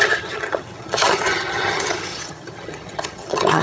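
Small handling noises close to the microphone: soft scraping and rustling, with one sharp click about a second in.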